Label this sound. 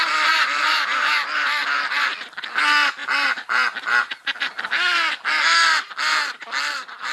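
ducks and geese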